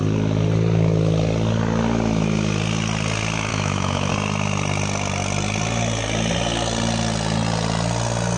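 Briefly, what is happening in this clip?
John Deere tractor's diesel engine running hard and steady under heavy load as it drags a sack-ballasted harrow in a tractor-pulling contest, its pitch wavering only slightly.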